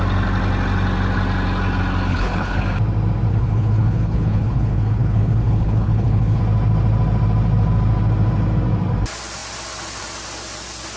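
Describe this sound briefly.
LS Plus 80 tractor's engine running as its front loader works.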